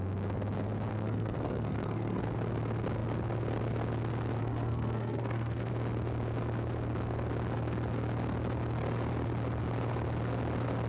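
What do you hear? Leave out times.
Tow plane's piston engine, an L-19 Bird Dog's six-cylinder Continental, run up to takeoff power.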